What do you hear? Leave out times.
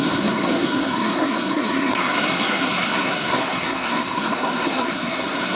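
Gas blowtorch flame burning with a loud, steady rush as it heats a brass bracket joint for brazing.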